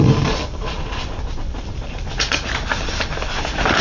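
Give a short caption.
Pages of a paper instruction booklet being flipped and turned by hand, rustling in several short bursts.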